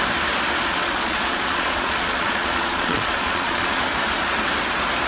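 Heavy rain mixed with a little hail beating down, a steady, deafening hiss.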